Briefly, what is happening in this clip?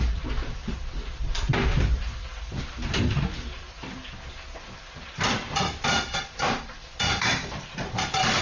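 Irregular kitchen clatter: a run of knocks and clinks from dishes and cupboard doors, spaced unevenly throughout.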